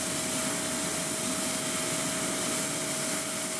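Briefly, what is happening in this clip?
Mazak Space Gear 48 CNC laser cutter working sheet metal.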